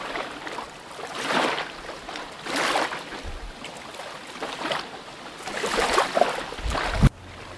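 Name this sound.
waves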